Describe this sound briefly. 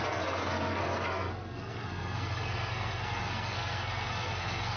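Crane engine running with a steady low drone while a wrecking ball demolishes concrete.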